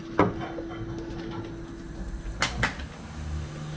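A few light, sharp clicks and knocks over a faint steady hum.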